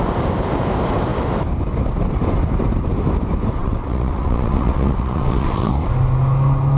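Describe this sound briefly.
Fiat 500 Turbo's turbocharged four-cylinder engine accelerating hard through the gears. Its pitch climbs steadily, drops at each upshift and climbs again. This alternates with stretches of loud wind and road rush on the outside-mounted camera.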